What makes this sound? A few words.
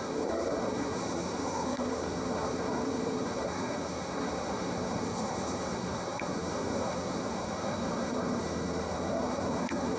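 vehicle engine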